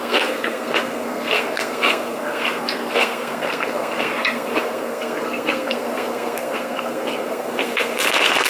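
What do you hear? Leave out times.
A person biting into a crunchy chip and chewing it close to the microphone.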